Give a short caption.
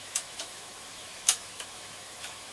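Scattered light clicks and ticks of fingers handling and tucking wiring inside a transistor radio's case.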